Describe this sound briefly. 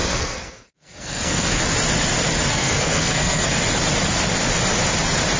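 Waterfall on a mountain stream, water pouring down a rock face into a pool: a steady, loud rush.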